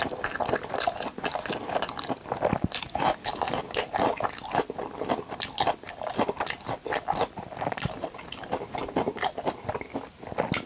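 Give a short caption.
Close-miked eating sounds: a person biting and chewing crispy battered fried pork (tangsuyuk) topped with melted cheese, with a continuous run of crunches.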